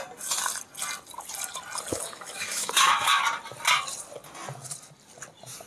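Rice and lentils being washed by hand in a steel bowl: water poured in briefly at the start, then a hand swishing and rubbing the wet grains, with scattered splashes that are loudest around the middle.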